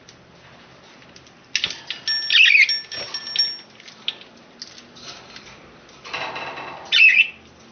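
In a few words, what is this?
budgie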